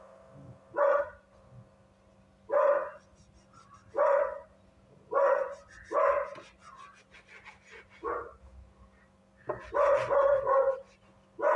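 A dog barking: about ten short, separate barks a second or so apart, with a quick run of three near the end.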